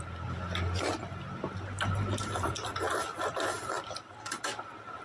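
Eating sounds from a shared bowl of Maggi noodles: forks clicking and scraping against the ceramic bowl, with noodles slurped and chewed. The sharp clicks come in irregular bursts, thickest from about two to five seconds in, over a faint steady high whine.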